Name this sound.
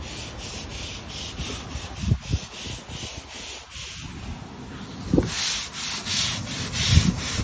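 deck brush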